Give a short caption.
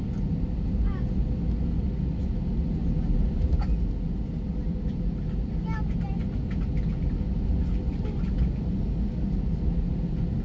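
Steady low rumble inside an Airbus A320neo's cabin on the ground before takeoff, the engines and air conditioning running evenly with no spool-up, with faint scattered clicks.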